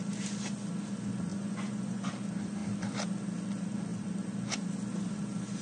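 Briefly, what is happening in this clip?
A scraper drawn across a metal nail-stamping plate, spreading and scraping nail polish over the engraved design: several faint, short scrapes and ticks, over a steady low hum.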